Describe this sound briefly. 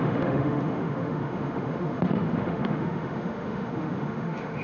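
Fireworks display.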